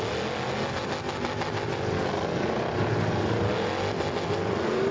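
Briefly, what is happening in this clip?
Several demolition-derby trucks' engines revving hard at once, their pitch rising and falling as they overlap.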